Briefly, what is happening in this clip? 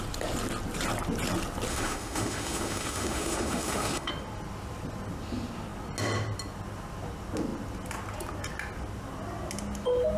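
Wire whisk stirring and scraping through a thick oil, sugar and egg mixture in a glass bowl.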